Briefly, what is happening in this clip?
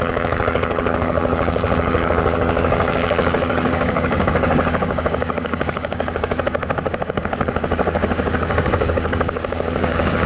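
Bell 505 Jet Ranger X helicopter hovering low and setting down, its main rotor beating over the turbine.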